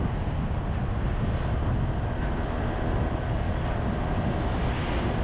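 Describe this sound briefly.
Steady wind rumble on the microphone over a vehicle engine running at cruising speed on a road ride.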